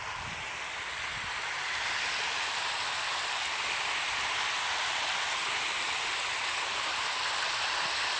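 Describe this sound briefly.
Floodwater from Sombreretillo Creek running over a low-water road crossing after heavy rain: a steady rushing of water.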